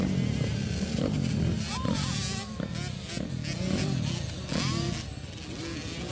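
Dirt bike engines revving as the bikes accelerate over jumps, their pitch rising and falling several times.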